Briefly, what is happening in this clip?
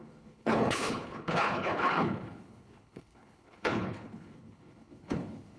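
Small rotary grinder with an abrasive disc running on the sill flange, its whine wavering as it loads.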